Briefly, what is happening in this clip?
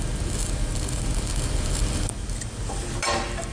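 TIG welding arc joining steel to copper pipe: a steady hiss and sizzle with a low hum underneath.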